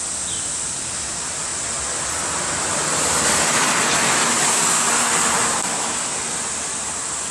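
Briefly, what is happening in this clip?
A box truck driving past on the road.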